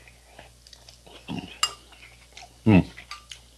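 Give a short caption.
Mostly quiet eating sounds: a spoon clicking faintly against a bowl and soft chewing as a spoonful of stew is tasted.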